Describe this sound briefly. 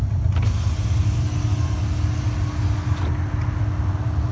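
Car running with a steady low rumble heard from inside the cabin.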